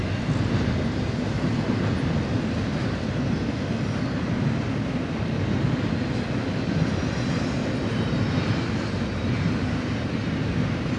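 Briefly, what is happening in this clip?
Double-stack intermodal container cars of a BNSF freight train rolling past.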